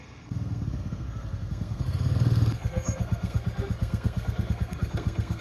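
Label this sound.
motorcycle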